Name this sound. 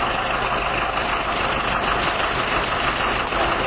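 truck engine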